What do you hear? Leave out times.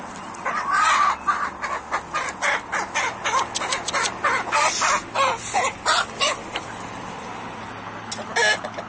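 Chickens clucking.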